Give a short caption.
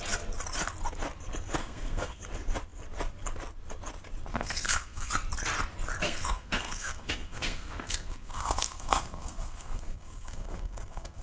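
Freezer frost being bitten and chewed close to the microphone: loud, dense crunching that goes on without a break.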